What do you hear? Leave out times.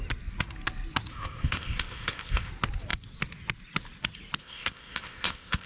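Bare hands slapping a ball of roti dough back and forth between the palms to flatten it for the tandoor.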